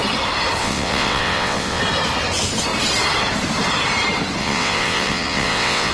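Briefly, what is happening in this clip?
The wheels of a long container freight train clatter loudly over the rails and the level crossing at close range, with quick, regular clicks.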